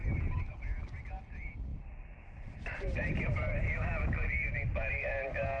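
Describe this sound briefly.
Single-sideband voice of another ham on the 20-metre band, coming from the Icom IC-703 Plus transceiver's small external speaker.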